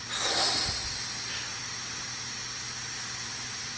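A person's short exhale into a microphone, about half a second long just after the start, before a pause with only faint line hiss.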